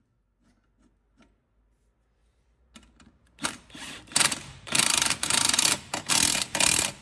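Impact wrench hammering as it runs a rear shock absorber mounting bolt tight, in several loud bursts starting about three and a half seconds in, after a few faint clicks.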